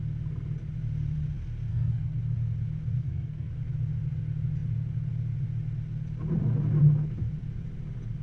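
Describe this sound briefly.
Military vehicle's engine running at low speed, heard from inside the cab.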